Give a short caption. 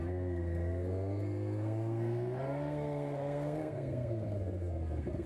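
Sport motorcycle engine pulling away.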